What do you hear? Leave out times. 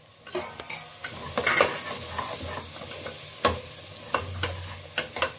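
Spatula stirring and scraping onion-tomato masala with spices frying in oil in a pressure cooker, the masala sizzling, with irregular scrapes against the pot.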